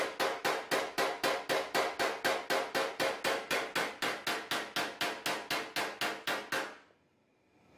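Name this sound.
hammer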